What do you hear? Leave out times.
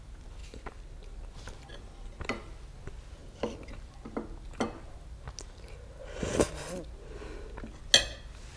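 Close-up soft chewing and wet mouth sounds from eating milky Indian sweets.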